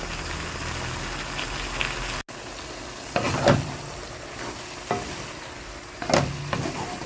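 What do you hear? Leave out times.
Water spinach (kangkong) and pork belly sizzling as they stir-fry in a pan.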